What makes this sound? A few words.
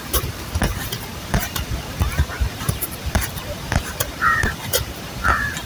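ambient noise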